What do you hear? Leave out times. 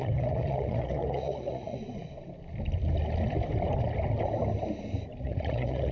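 Scuba regulator breathing heard underwater.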